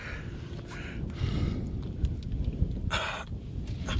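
A man's strained breathing and grunts as he clambers down, with a sharp breath a little after three seconds in, over a low rumble of handling noise on the hand-held camera's microphone.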